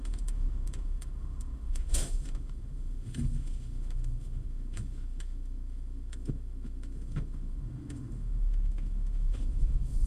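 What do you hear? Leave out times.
Car cabin noise while driving slowly: a steady low rumble of engine and tyres, with scattered small clicks and rattles.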